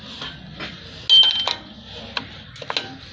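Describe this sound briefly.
Steel tools clicking and scraping against a Toyota Avanza drum brake's shoe and coil return spring as the spring is levered onto its hook. The clicks are irregular.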